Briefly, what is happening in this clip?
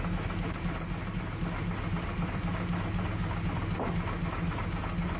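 Frick 8x10 steam traction engine running steadily while driving a sawmill, with rapid, even exhaust beats and mechanical clatter.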